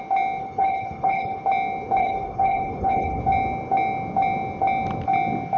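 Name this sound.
crossing bell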